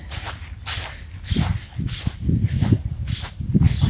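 Footsteps walking across a grass lawn: soft, irregular steps that come more often in the second half.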